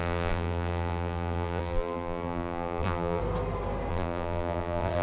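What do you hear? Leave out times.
Solaris Urbino 8.9LE city bus heard from inside, idling with a steady engine hum while stopped.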